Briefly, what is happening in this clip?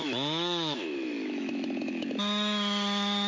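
Holzfforma G372XP Pro two-stroke chainsaw cutting through a log at full throttle, a steady high engine note.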